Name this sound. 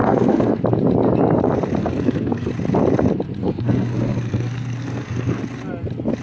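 voices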